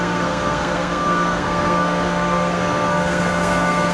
Houjing Station, kaohsiung - Houjing Station
Houjing Station, In the MRT platform, Waiting for the train, Sony PCM D50
高雄市 (Kaohsiung City), 中華民國, 5 April 2012, ~14:00